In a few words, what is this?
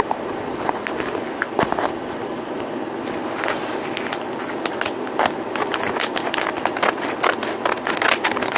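plastic bag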